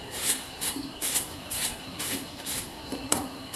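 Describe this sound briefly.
Stone roller scraping and rubbing across a granite grinding slab, grinding a coarse coconut, chilli and dry-fish chammanthi by hand.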